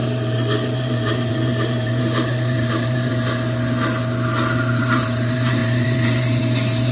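Tormek T4 wet grinder's motor humming steadily while a knife's steel edge grinds against the turning stone, a continuous scraping rasp. This is the bevel being ground on the second side of the blade.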